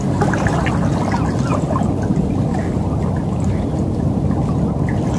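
River water streaming and trickling against a boat's hull and outboard motor: a low, steady wash.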